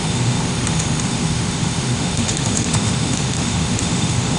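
Slow typing on a computer keyboard: a handful of faint key clicks with pauses between them, a few close together about halfway through.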